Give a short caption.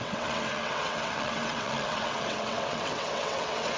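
New Holland 2025 self-propelled forage harvester with its own silage hopper running steadily while harvesting grass silage, growing louder as it drives closer.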